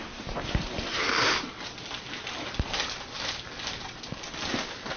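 A hand patting and rubbing a dog's fur: soft rustling with a few light knocks, and a short breathy hiss about a second in.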